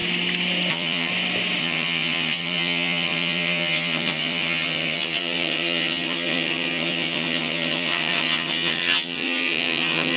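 Electric centrifugal juicer (a Selecline juice extractor) running steadily, its motor whining as it shreds carrot, beetroot and apple. The motor's pitch sags briefly about nine seconds in, then recovers.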